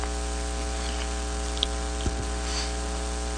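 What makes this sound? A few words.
electrical hum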